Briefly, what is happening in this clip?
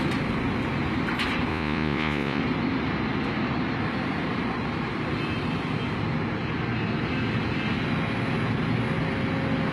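Hidromek 300LC crawler excavator running steadily, its diesel engine and hydraulics working as it digs and loads earth into a tipper trailer.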